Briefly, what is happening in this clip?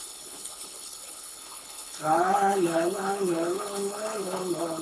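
Kitchen tap run at the sink to fill drinking glasses.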